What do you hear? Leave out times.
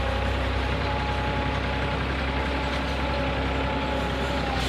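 Steady machine running: a low rumble under a whine of several pitches.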